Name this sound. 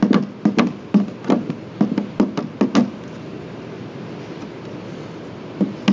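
squeegee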